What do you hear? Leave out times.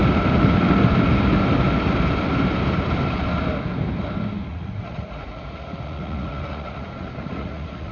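Daelim Daystar 125cc motorcycle riding, its engine running under a strong rush of wind noise.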